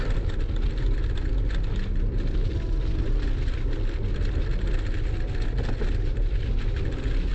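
Bicycle rolling along a path covered in fallen leaves: a steady wind rumble on the microphone, with a constant crackle from the tyres running over the leaves.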